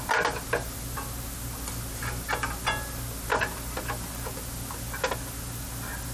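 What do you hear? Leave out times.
Irregular light clicks and taps of hand tools and small parts being handled inside an amplifier chassis during repair, a few sharper than the rest, over a steady low hum.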